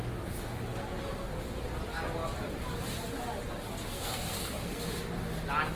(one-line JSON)
{"title": "彰化民生市場, Changhua City - Walking in the traditional market", "date": "2017-03-18 09:05:00", "description": "Walking in the traditional market", "latitude": "24.08", "longitude": "120.55", "altitude": "24", "timezone": "Asia/Taipei"}